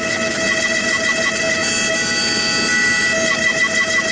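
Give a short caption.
Hydraulic forging press running, its pump giving a steady high whine with evenly spaced overtones while red-hot steel is squeezed between the dies; the tone shifts slightly now and then as the press works.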